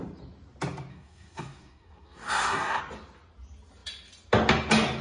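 Pencil drawn against a steel square on an MDF cabinet panel to mark lines, with a scrape about two and a half seconds in. Several sharp knocks and clatter of tools being handled are heard, the loudest about four and a half seconds in.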